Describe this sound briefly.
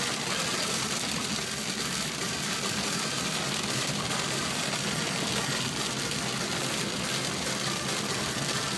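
Heavy rain beating on a car's roof and windscreen, with tyre and engine noise, heard from inside the cabin.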